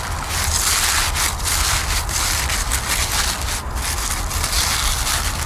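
Dry leaves and twigs crunching and rustling on the forest floor, in an uneven rustle that swells and dips.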